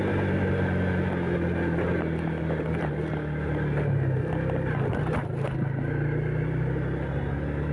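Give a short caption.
Yamaha Vega underbone motorcycle engine running under way, its note rising and falling with the throttle over wind and road noise.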